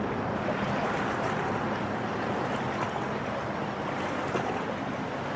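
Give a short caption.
Steady waterside ambience of wind and small waves, with a low steady drone underneath.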